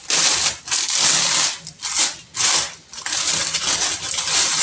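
Clear plastic wrapper crinkling loudly in a series of bursts as it is pulled off a fabric cosmetic bag.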